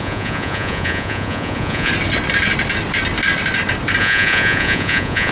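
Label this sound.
bicycle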